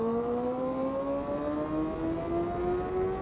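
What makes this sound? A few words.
motorcycle engine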